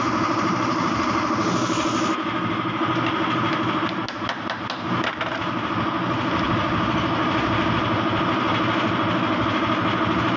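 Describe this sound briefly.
A steady engine-like mechanical hum runs throughout.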